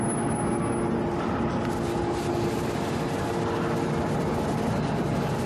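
Hydraulic scrap metal baler running: a steady drone from its hydraulic power unit, with a few faint steady tones in it, while the ram ejects a compressed bale of metal shavings from the press chamber.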